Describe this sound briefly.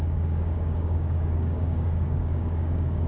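Cabin sound of a 2006 Honda Civic Si on the move: its replacement K20Z3 2.0-litre four-cylinder engine and road noise make a steady low drone.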